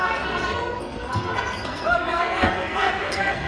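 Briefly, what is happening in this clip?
Basketball dribbled on a hardwood gym floor.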